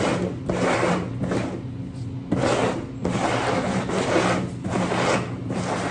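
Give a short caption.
Upturned plastic bowls being slid and shuffled across a wooden tabletop: a series of scraping strokes.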